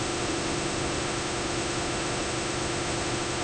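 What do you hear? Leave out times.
Steady electrical hum: one unchanging tone with a few fainter ones, over constant hiss. The tape carries no game sound, only this noise.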